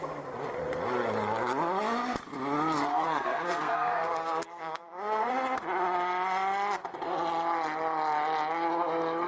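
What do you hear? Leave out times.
Rally car engine working hard through a hairpin.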